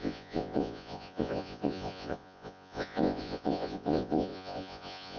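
Stylus writing on a tablet: irregular taps and short scratches as a line of words is handwritten, with a brief pause a little before halfway.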